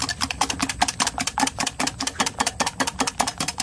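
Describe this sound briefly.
Wire whisk beating eggs in a glass bowl.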